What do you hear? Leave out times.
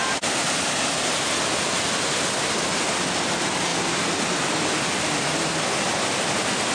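Tiered waterfall running steadily into a pool.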